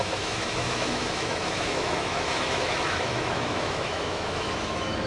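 A giant mining dump truck tipping its load: rock and earth sliding out of the raised bed and pouring onto the ground in a steady, dense rush of noise.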